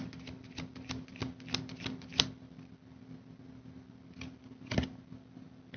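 Tarot cards being shuffled by hand: a quick run of faint flicking clicks for about the first two and a half seconds, then a few more clicks about a second before the end as the cards are handled.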